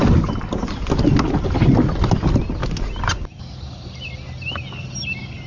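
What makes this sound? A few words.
fishing boat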